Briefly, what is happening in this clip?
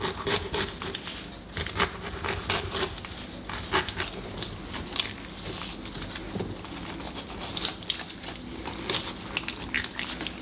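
A kitchen knife cutting and scoring the flesh of a halved pineapple on a cutting board, with many quick clicks and taps of the blade on the board and juicy scraping as the chunks are cut loose.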